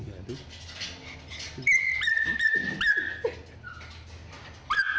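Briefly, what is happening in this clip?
Dogs in shelter kennels whining and yelping: long runs of short, high cries, most of them falling in pitch.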